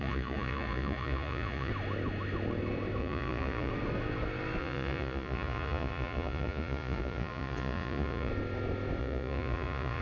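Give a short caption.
Motorcycle engine accelerating through the gears, its pitch rising and dropping back at each shift, over road noise. A two-tone siren alternates steadily alongside.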